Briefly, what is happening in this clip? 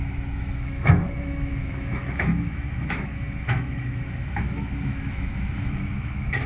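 Kobelco SK200 hydraulic excavator's diesel engine running steadily as it digs, with a humming tone that comes and goes.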